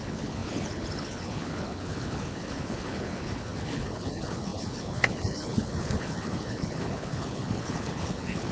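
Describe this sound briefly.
Rural outdoor ambience.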